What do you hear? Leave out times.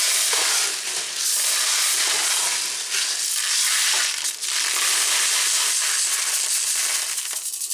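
Homemade lead shotgun shot being shaken through a round metal mesh sieve into a plastic tub: a continuous rattling hiss of pellets over the mesh that eases briefly a few times.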